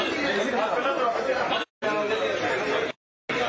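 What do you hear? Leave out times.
Many people talking at once in a crowded room: dense overlapping chatter.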